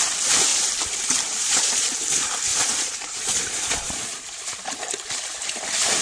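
Pond water scooped up in a plastic tub and thrown over a motorcycle standing in the shallows, splashing and pouring over it in several surges a second or two apart, with sloshing from the water being waded through and scooped.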